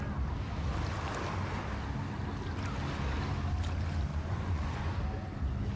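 Wind rumbling on the microphone over small waves washing onto the beach, with faint voices in the background.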